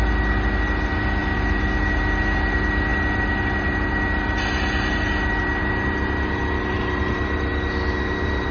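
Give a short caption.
Steady machinery hum made of several held tones over a heavy low rumble.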